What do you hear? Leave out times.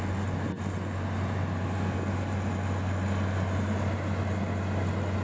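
Diesel engine of a Ploeger MKC-4TR self-propelled spinach harvester running steadily under load while it cuts, a deep drone that slowly grows louder.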